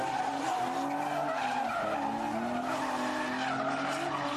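Drift cars at full throttle, engine notes climbing and falling as they are revved, over a continuous screech of sliding tyres.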